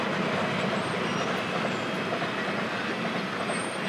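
London Underground train running along the embankment track: steady wheel-and-rail noise that slowly fades.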